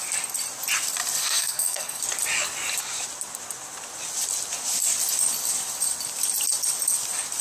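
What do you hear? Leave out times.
English bulldog making many short sounds in irregular bursts as it chases and snaps at soap bubbles.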